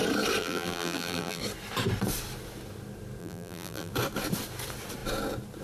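Hobby knife scraping and cutting along a cellophane-wrapped cardboard box: one long rasping stroke at the start, two sharp clicks about two seconds in, then quieter rustling of the plastic wrap.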